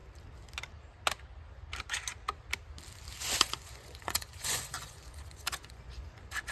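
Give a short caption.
Scattered light clicks and rustles of a lever-action rifle being handled and turned over in the hands.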